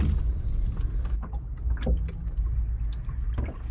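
Wind rumbling on the microphone in a small open boat, with a few sharp knocks, the loudest about two seconds in.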